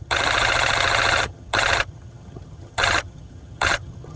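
DSLR shutter firing in continuous burst mode: a rapid-fire run of about a second, then a short burst, then two brief bursts near the end.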